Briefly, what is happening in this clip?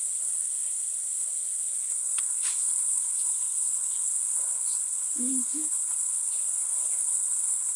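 Steady high-pitched insect chorus droning without a break, with a few faint ticks over it.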